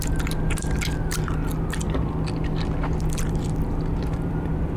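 Mouth chewing Big League Chew bubble gum, with wet clicks and smacks coming quickly for the first two seconds, then more sparsely, over a low steady hum.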